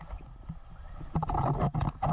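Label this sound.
water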